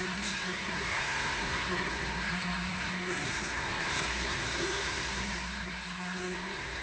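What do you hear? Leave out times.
CNC milling machine cutting a pocket in a metal block with an end mill under flood coolant.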